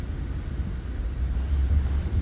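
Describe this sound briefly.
Steady low rumble inside a moving Bombardier MultiLevel commuter rail coach: the running noise of the train on the track, with no distinct clicks or horn.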